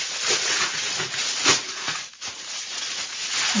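Crinkly packaging being handled and unwrapped: irregular crackling and rustling, with a short lull a little past the middle.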